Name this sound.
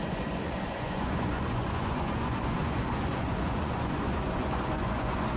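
traffic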